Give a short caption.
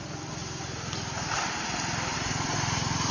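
A motor vehicle's engine running with a fast, even pulse.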